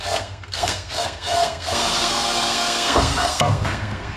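Cordless drill run in several short trigger bursts, then held on for about a second and a half before it winds down near the end.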